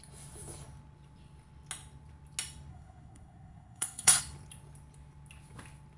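Eating-by-hand noises: fingers picking at rice and food on plates, heard as a few short crackles and rustles. The loudest comes about four seconds in.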